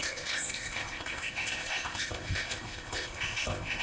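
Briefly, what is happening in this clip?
Dogs crunching and gnawing on meaty bones: a run of irregular clicks and cracks.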